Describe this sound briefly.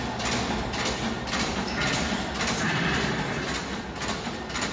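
Antique stationary engines running together in a hall, giving a rapid, uneven clatter of knocks and clicks over a steady mechanical running sound.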